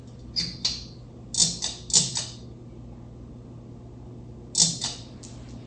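Ceiling fan pull-chain switches clicking, in pairs, four times, as the light kit is switched off and the fan motor set running, over a steady low hum.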